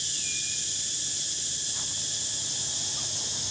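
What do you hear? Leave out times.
Steady, high-pitched chorus of insects running without a break.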